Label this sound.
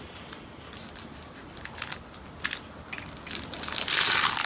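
slime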